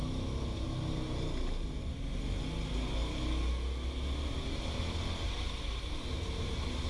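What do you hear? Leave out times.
Studebaker's engine heard from inside the cabin, running hard under acceleration through a drag-strip pass: a loud, steady low drone with a few changes in pitch.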